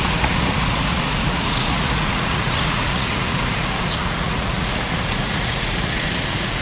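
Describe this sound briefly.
Steady outdoor background noise dominated by a low, fluttering rumble, with no distinct events standing out.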